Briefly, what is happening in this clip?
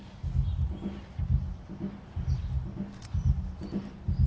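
A drum kit being played indoors, heard muffled from outside the house. Only the low thuds of the drums come through, in a busy run of beats, with a few faint bird chirps above.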